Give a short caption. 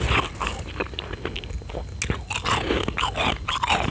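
Mouth crunching and chewing blended ice powder: a string of irregular, crisp crunches.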